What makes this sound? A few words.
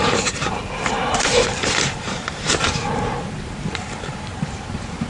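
plastic sleeve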